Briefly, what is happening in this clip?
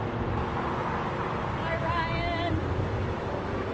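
Cars driving slowly past with a steady low rumble of engines and traffic.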